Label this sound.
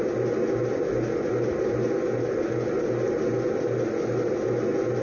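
mechanical hum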